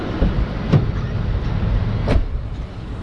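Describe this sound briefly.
Police-package Dodge Charger engine idling steadily.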